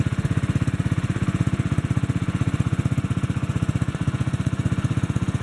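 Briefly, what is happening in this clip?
Kohler K91 single-cylinder four-horsepower engine on a 1957 Wheel Horse RJ-35 running steadily, driving the belt and variable speed pulley.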